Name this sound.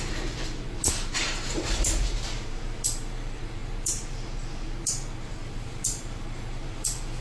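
relay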